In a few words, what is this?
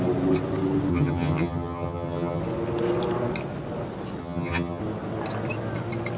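spoon on plate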